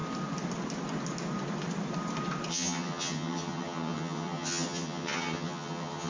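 Fishing rods being handled in a white PVC rod holder: four sharp clicks and knocks between about two and five seconds in, over a steady background hum.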